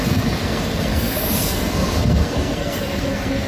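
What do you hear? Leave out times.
Electric multiple-unit passenger train running past on the rails: a steady rumble of wheels on track.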